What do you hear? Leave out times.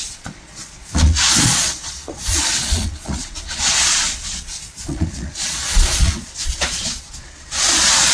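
Cloth rubbing and wiping along a hand-sanded, painted wooden cabinet door frame in irregular swishing strokes, clearing off sanding dust.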